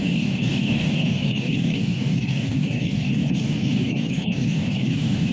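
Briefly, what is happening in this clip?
Steady wind noise on the nest camera's microphone: an even low rumble with a constant hiss above it.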